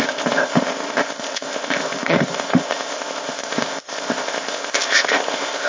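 Irregular light taps and clicks, with one louder knock about two seconds in.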